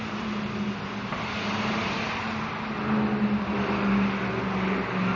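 A motor vehicle's engine running, growing louder about three seconds in, with a reversing alarm starting to beep near the end.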